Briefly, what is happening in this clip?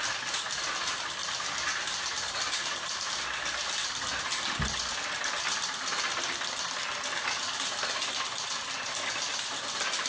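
Crank-and-wheel flapping-wing machine, driven by an electric motor, running fast: a steady whirring rattle with rapid fine ticking.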